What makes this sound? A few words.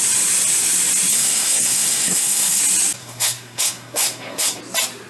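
running water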